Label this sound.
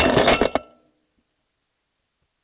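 noise burst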